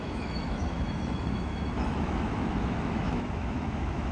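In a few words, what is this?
train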